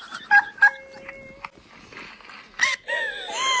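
A girl's high-pitched voice squealing in rising-and-falling glides through the last second or so, after a few sharp knocks and a short steady tone in the first half.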